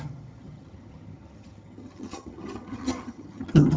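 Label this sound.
plastic container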